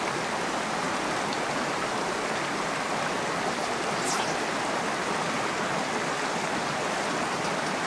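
Steady rushing of flowing stream water, an even hiss-like wash with no change in level.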